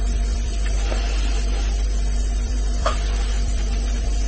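Steady low hiss of room tone, with a faint short sip from a mug of tea about three seconds in.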